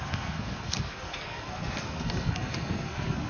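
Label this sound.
crowd voices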